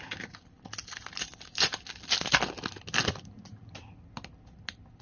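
Upper Deck hockey card pack wrapper crinkling and tearing open, in several rustling bursts, followed by a few light clicks as the cards are handled.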